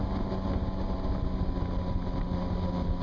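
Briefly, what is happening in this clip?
Yamaha WaveRunner jetski engine running steadily at speed, with the rush of its jet wake spraying behind.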